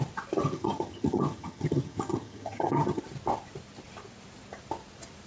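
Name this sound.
dog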